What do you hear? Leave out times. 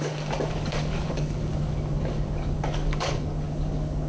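Room tone with a steady low hum and a few scattered knocks and clicks.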